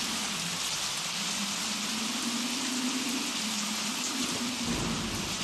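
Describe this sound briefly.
Steady rain hiss with occasional thunder, under a single tone that slides slowly up and down.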